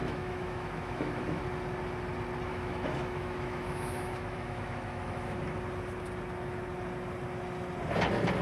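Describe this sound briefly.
Tractor engine idling steadily with a Farm King 1080 snowblower hitched on.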